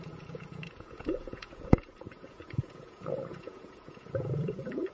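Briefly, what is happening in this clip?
Underwater ambience picked up by a diving camera.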